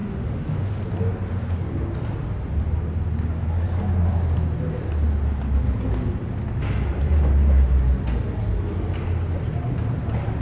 Northcote, Auckland, New Zealand - St. Mary's Catholic Church Before Mass
This is recording just 10 to 15 mins before mass starts where people are just walking in, they had a special gong that day I wish I could've recorded it.
18 March 2012, 16:50